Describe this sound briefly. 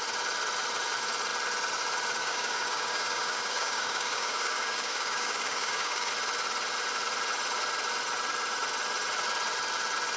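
Lathe running steadily with its spindle turning, a constant motor and gear whine with a faint regular low pulse underneath.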